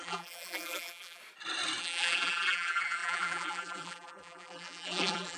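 Wood lathe turning a wooden spindle while a hand-held turning chisel cuts into it, scraping off shavings. The cutting drops away briefly about half a second in, then comes back loud, with another short, loud cut near the end.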